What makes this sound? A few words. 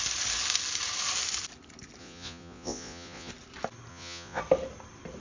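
stand mixer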